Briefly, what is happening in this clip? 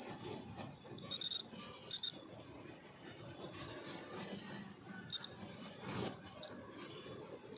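Machine-shop din from heavy lathes and other machinery running: a continuous high-pitched whine over an uneven rumble and clatter.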